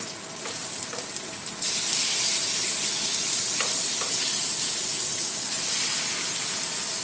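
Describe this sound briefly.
Raw chicken pieces sizzling in hot oil in a stainless steel pan with garlic, spring onion and chili.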